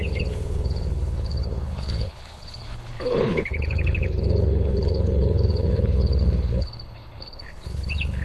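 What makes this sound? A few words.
animal roar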